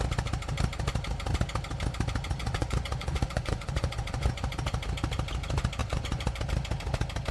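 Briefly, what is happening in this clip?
Exhaust note of a 1988 VW Vanagon's water-cooled flat-four idling roughly through a newly fitted catalytic converter and muffler. The uneven running is a misfire, which the owner has not yet traced and suspects may lie in the spark plugs or injectors.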